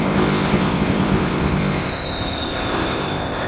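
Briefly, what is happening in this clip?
Model plane's motor and propeller heard from the onboard camera: a steady buzzing hum that shifts down and up in pitch several times as the throttle changes, over a hiss of wind.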